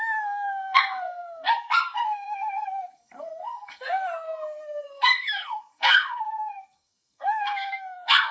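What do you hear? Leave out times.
Long-haired chihuahua howling.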